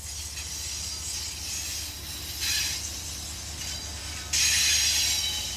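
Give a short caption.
Empty covered-hopper grain train rolling past with a steady low rumble.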